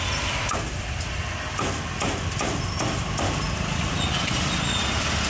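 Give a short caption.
Cleaver chopping roast pork.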